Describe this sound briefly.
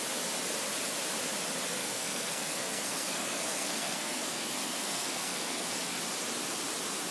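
A waterfall rushing: falling water cascading over rocks, giving a steady hiss.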